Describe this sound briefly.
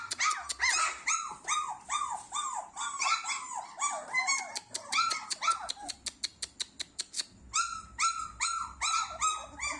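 A litter of 26-day-old German Shepherd puppies yelping together, many high-pitched cries overlapping.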